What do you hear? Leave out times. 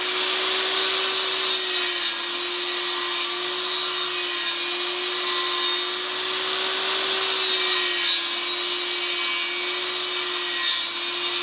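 Jobsite table saw running with a steady whine while its blade cuts into blocks of 2x4 fed on a jig.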